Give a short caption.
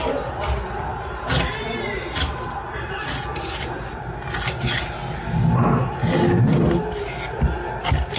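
Knife dicing bell peppers on a metal sheet pan: irregular sharp taps as the blade strikes the tray.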